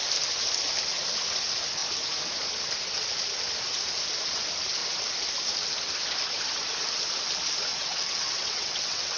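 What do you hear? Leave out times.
Heavy rain pouring down steadily onto flooded ground.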